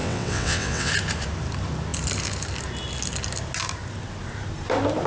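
Dry, crunchy Kerala snack mixture being sprinkled onto the drinks, with light rustling and scattered small clicks and a sharper click a little before four seconds in.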